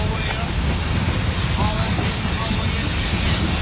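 Freight train's covered hopper and tank cars rolling past: a steady, loud rumble of steel wheels on the rails.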